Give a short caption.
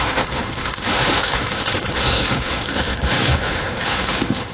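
Hands handling a black leather sneaker, making scattered rustling and crinkling noises.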